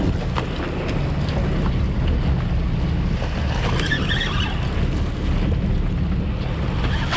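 Loud, steady rumble of wind buffeting the microphone over a boat's motor running.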